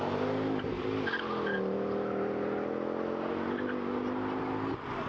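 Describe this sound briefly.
Performance hatchback engines accelerating hard, one car after another, the revs climbing repeatedly as each pulls away. The sound cuts abruptly between cars several times.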